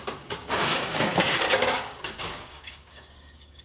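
Hands rummaging through decorations in a plastic storage tote: rustling with a few light clicks and clinks, loudest from about one to two and a half seconds in.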